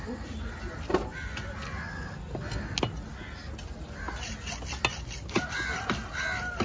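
Crows cawing again and again, with a quick run of caws in the second half, over sharp knocks from a heavy knife cutting fish on a wooden chopping block.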